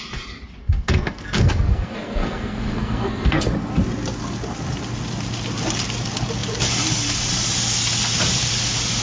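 A house door opening and shutting with a few knocks and latch clicks, then the steady low hum and hiss of a gas grill with steaks cooking on it. The hiss grows louder about six and a half seconds in.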